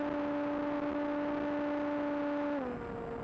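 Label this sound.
RC plane motor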